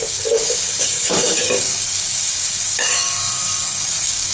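Vegetable pastes sizzling steadily in hot oil in a metal kadai. A few sharp metal clinks come about a second in, and one ringing clink comes about three seconds in.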